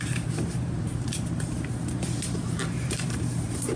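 A square sheet of paper being folded and creased by hand: scattered crisp crinkles and taps, over a steady low hum.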